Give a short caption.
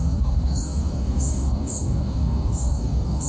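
Woodland insects calling.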